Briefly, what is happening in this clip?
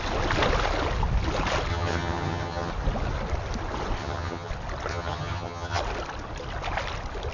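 Paintbrush strokes scraping and dabbing acrylic paint on a canvas board.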